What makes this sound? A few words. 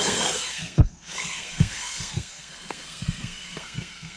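RC car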